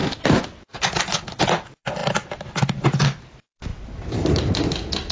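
Handling noise from an aluminium-framed makeup train case: irregular sharp clicks and knocks in short groups, broken off by brief gaps, then a softer rustling shuffle with light ticks near the end.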